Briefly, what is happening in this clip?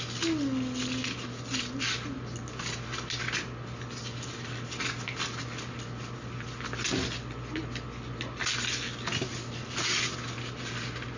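Paper and plastic crinkling and rustling as a birthday card is pulled from its envelope and gift bag, with a few louder handling knocks.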